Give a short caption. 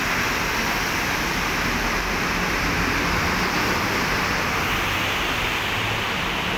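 Steady roar of busy road traffic under an elevated highway, with a Sinotruk HOWO dump truck's diesel engine and motorcycles passing close by.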